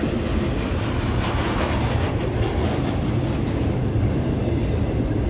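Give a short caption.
A train rolling steadily past at close range, its cars' wheels clicking over the rail joints with a deep rumble.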